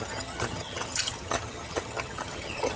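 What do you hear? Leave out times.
Close-up chewing of spicy instant noodles, with wet mouth smacks, mixed with wooden chopsticks clicking and scraping through the noodles on a wooden tray. Many short irregular clicks are heard.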